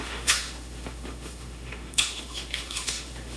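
A person eating close to the microphone: quiet chewing broken by a few short, sharp wet smacks, one under half a second in and another a little past halfway.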